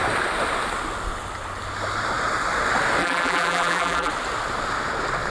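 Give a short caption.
Surf: small waves breaking and washing up the beach.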